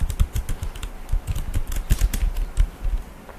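Fast typing on a computer keyboard: a quick run of key clicks, each with a low thump, thinning out near the end.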